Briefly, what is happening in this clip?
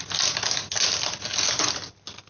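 Foil Pokémon trading card booster pack wrapper crinkling as it is torn and pulled open by hand.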